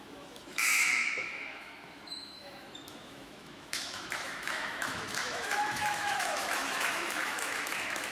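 Gymnasium basketball game sounds: voices from players and spectators, with a sudden loud burst about half a second in that fades away. From about three and a half seconds in come many sharp knocks of the ball bouncing and footfalls, with squeaks, as play runs up the court.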